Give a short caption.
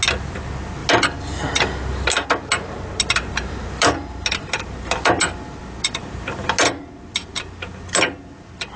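Ratchet wrench clicking as it runs a 15 mm bolt in.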